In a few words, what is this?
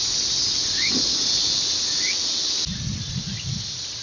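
insects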